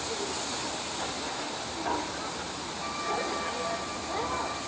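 Steam locomotive (LNER D49 4-4-0 'Morayshire') hissing steam as it moves slowly, an even hiss throughout. A faint steady high tone joins about three seconds in, with distant voices.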